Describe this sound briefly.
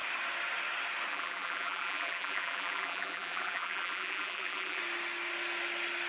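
Maktec electric plunge router running steadily at high speed, its bit routing across a wooden slab.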